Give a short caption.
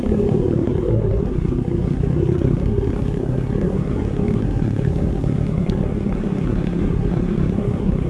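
Single-cylinder Honda Tiger motorcycle engine under way, heard from the bike itself.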